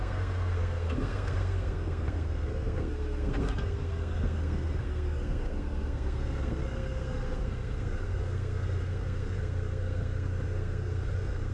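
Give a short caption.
Engine of the moving vehicle running steadily at road speed, with wind and road noise.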